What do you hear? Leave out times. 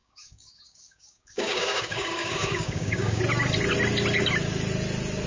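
Yellow-vented bulbul singing a rapid burst of short chattering notes.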